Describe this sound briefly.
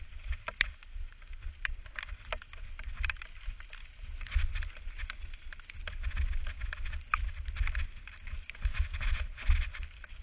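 Mountain bike riding fast down a wet, stony dirt trail, heard from a camera mounted on the rider or bike: steady tyre noise on dirt and stones, frequent sharp knocks and rattles from the bike, and wind rumbling on the microphone.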